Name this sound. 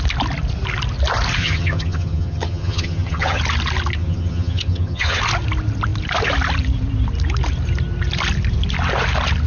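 water splashing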